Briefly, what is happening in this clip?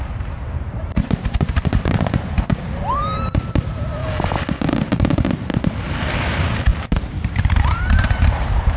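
Aerial fireworks display: repeated shell bursts going off, with dense runs of rapid crackling and a few rising whistles.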